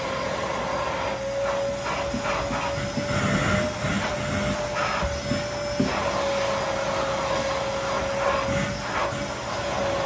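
Backpack vacuum cleaner running with a steady, slightly wavering motor whine, vacuuming bed bugs and their eggs out of a recliner chair. Irregular rasping comes from the nozzle working over the chair's upholstery.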